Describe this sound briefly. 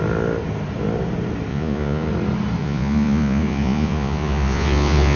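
Road traffic noise.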